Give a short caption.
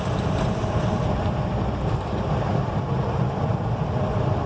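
Cabin noise of a Piper PA-28-161 Warrior rolling out on the runway: its four-cylinder Lycoming engine at idle under a steady low rumble.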